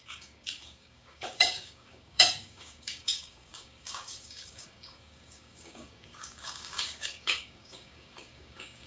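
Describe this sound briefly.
Metal spoons and chopsticks clinking and scraping against a stainless steel bowl and metal tray during a meal. The clinks come irregularly, with a few sharper knocks among them.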